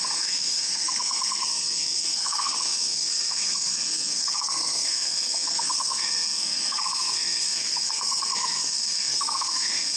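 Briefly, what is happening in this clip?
An Asian barbet calling.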